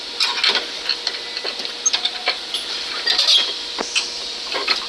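Irregular light clicks and knocks of a radiator's plastic tank and fittings being handled during fitting, with a quick cluster of clicks about three and a half seconds in.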